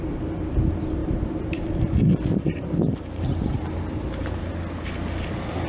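Tractor engine idling steadily, with wind buffeting the microphone in a few louder gusts about one and a half to two and a half seconds in.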